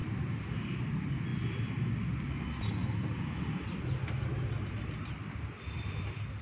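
Outdoor city ambience: a steady low rumble of distant traffic with a few faint bird chirps, and some light clicks about four seconds in; the rumble falls off a little near the end.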